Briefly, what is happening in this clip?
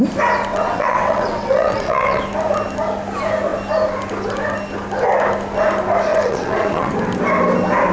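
Dogs barking and yipping on and off, with the odd whine.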